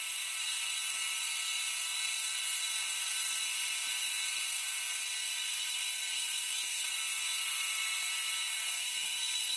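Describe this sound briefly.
Milling machine running with a steady high-pitched whine while an end mill cuts a metal block held in a vise.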